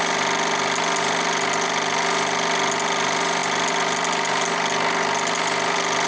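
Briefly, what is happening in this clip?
Movie projector running: a steady mechanical whir made up of many constant tones, with an even pulsing beat underneath.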